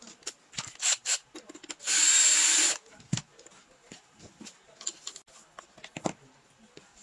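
Clicks and knocks of metal fingerprint-lock parts being handled and fitted to a door, with a power tool running steadily for about a second near the middle, the loudest sound.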